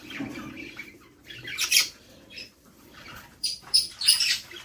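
Budgerigar chicks squeaking and chirping as they beg while the mother budgie feeds them, with soft shuffling in the nest box. The sharpest squeaks come about two seconds in and in a quick cluster around four seconds in.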